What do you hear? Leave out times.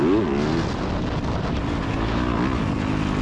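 Yamaha dirt bike engine being ridden hard off-road, its pitch rising and falling again and again with throttle and gear changes.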